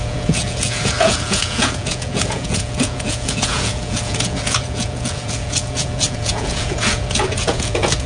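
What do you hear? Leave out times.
Knocks and clicks of a live red seabream being handled and killed on a cutting board, over a steady machine hum.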